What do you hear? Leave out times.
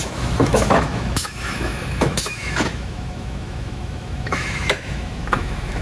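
Thermoforming machine running: a steady low hum with irregular clanks and knocks and a few short hisses of air.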